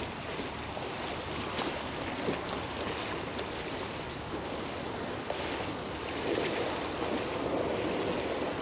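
Wind on the microphone over high-tide water washing and lapping against the bank, a steady rushing noise that grows a little louder about six and a half seconds in.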